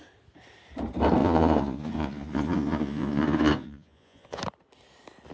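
Metal-legged patio table dragged across a tiled floor, scraping for about three seconds, followed by a few quick knocks.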